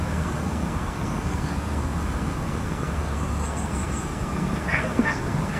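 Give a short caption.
Duck quacking.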